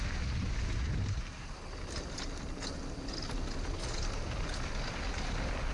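Wind rushing over the microphone of a mountain bike descending a gravel trail at speed, with tyres crunching over loose dirt and scattered clicks and rattles from the bike, mostly in the middle.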